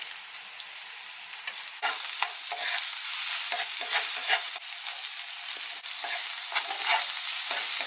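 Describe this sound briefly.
Diced ham and carrot sizzling in hot oil in a nonstick frying pan, stirred with a metal spoon that scrapes and clicks against the pan.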